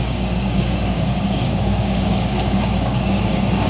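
A steady low hum with a faint even hiss above it; no chime strikes are heard.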